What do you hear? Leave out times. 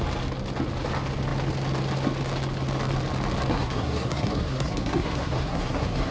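Steady hiss of water, heavy as rain, with a low rumble underneath.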